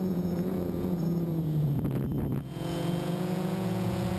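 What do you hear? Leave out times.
DJI Phantom 2 quadcopter's electric motors and propellers buzzing loudly, heard from on board the drone.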